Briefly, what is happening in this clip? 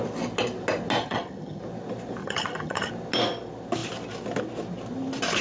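Stainless-steel espresso filter cup and coffee scoop clinking and tapping against a ceramic saucer while ground coffee is spooned in, in many scattered knocks, with a few longer bursts of rustling from the coffee bag.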